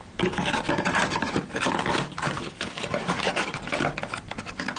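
Packaging being handled by hand: a dense, irregular run of crackles and taps starting about half a second in.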